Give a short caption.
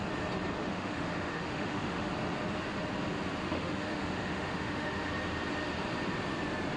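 Large forklift running steadily with a faint whine over its machine noise, as its tyre-handler clamp rotates a big tyre.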